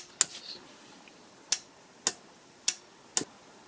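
Spring-loaded, water-pressure-operated snap switch from a tankless water heater, clicking sharply about seven times, unevenly spaced, as its plunger is pressed and released by hand.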